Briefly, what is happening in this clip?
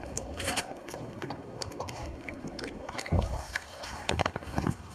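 Boston Terrier puppy chewing and crunching food from a stainless steel bowl, with many irregular short clicks and crackles.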